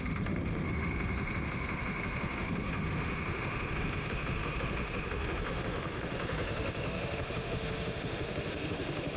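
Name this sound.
tractor engine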